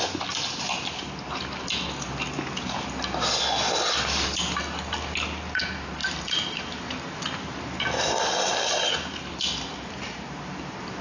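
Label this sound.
slurping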